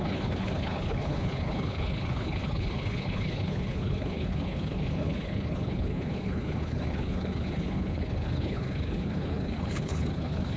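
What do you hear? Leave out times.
An engine idling steadily, an even low hum under a constant hiss.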